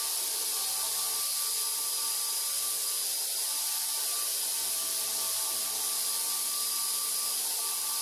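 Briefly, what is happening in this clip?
CNC milling machine's spindle and end mill cutting aluminium, a steady machining noise with a high whine.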